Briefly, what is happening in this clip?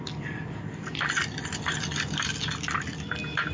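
Small irregular clicks and scrapes of a spoon, bowl and glass jar being handled on a tabletop, over a faint steady low hum.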